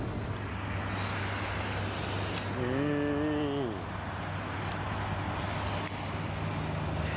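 Hino 268 box truck's diesel engine running with a steady low hum and road noise. A short voice-like sound, pitched and bending, comes about two and a half seconds in.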